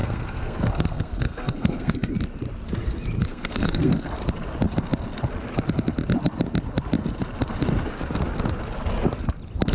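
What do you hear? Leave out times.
Mountain bike descending a dirt trail at speed: a continuous rush of wind on the microphone and tyres on loose dirt, with the bike rattling and clattering over bumps.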